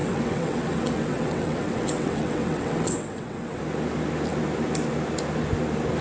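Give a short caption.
Fingers being licked and sucked clean after eating.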